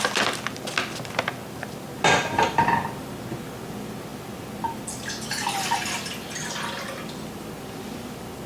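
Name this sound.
packaging pouch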